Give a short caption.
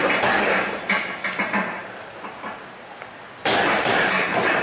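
Gloved punches and elbow strikes landing on a hanging heavy bag in dense bursts.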